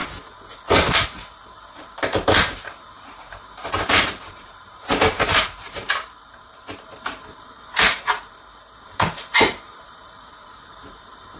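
Kitchen knife cutting a red onion on a wooden chopping board: irregular knocks of the blade against the board, coming a few at a time with pauses between, sparser near the end.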